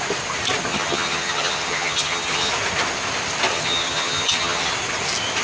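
A person eating: scattered faint clicks and smacks of mouth and food handling over a steady hiss, with one sharper click about four seconds in.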